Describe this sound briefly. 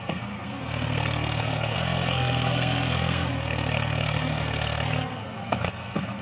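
Tractor engine sound, a diesel-type engine running with its pitch stepping up and down.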